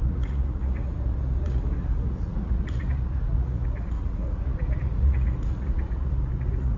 The Malvern Theatres, Malvern, UK
A warm, quiet afternoon in the Priory Park behind the theatres. I sit outside the rear entrance to the foyer concentrating on the passing voices, birds, a jet plane, and children playing far in the distance.
MixPre 6 II with 2 Sennheiser MKH8020s on the table in front of me at head height while I am sitting.